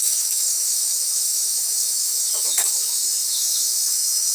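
Folding wooden ruler being unfolded, its joints giving a few light clicks at the start and a sharper click just under three seconds in, over a steady high-pitched background hiss.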